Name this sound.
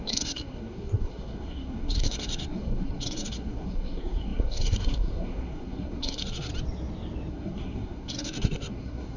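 animal call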